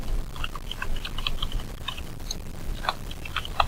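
Typing on a computer keyboard: a quick run of faint, irregular keystrokes.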